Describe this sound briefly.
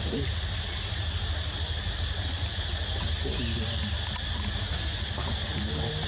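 Steady chorus of insects, a high even shrill, with a few faint, short wavering sounds at a lower pitch now and then.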